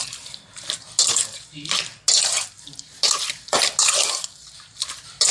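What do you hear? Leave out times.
Hands kneading raw beef chunks with chopped garlic in a stainless steel bowl.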